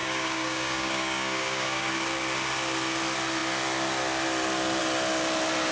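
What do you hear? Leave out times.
Mini modified pulling tractor's racing engine pulling the sled at full throttle.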